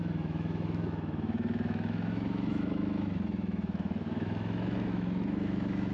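A motor vehicle's engine running steadily under way, its pitch rising and falling slightly a few times.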